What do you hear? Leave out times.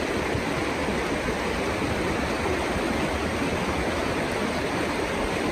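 Steady rush of a mountain river running over rocks.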